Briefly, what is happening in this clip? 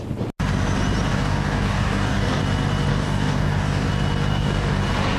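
Boat engine running steadily with a low, even drone under a haze of water and wind noise.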